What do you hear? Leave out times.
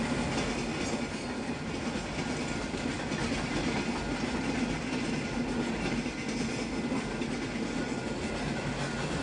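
Freight train's autorack cars rolling past close by, steel wheels running on the rail.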